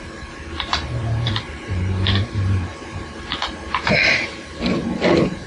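Key clicks from typing a name into a grandMA1 lighting console: a handful of separate presses, then a louder knock about three and a half seconds in, as the name dialog is confirmed.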